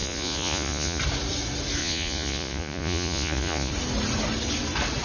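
Kitchen faucet water running steadily into the sink as salted pollock fillet is rinsed under it, with a few faint knocks.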